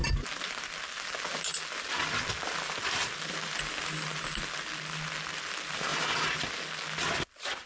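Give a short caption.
Knocks and clicks of camp gear being handled at a Jeep's fold-down tailgate table.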